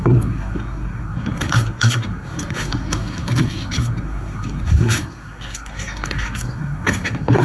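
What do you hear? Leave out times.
Product packaging being handled and torn open: scattered short scrapes, crinkles and clicks, a few of them louder, over a steady low hum.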